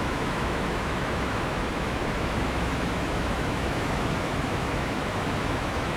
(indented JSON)
{
  "title": "Wai'ao, Toucheng Township - Sitting on the coast",
  "date": "2013-11-08 13:20:00",
  "description": "Sitting on the coast, Sound of the waves, Workers are mixing cement, Traffic noise behind, Binaural recordings, Zoom H4n+ Soundman OKM II",
  "latitude": "24.88",
  "longitude": "121.85",
  "altitude": "9",
  "timezone": "Asia/Taipei"
}